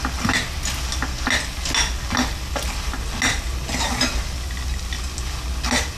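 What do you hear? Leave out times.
Metal spatula stirring a thick masala of boondi and paneer in a coated pot: soft scraping with about a dozen sharp, irregular clinks of the spatula against the pot.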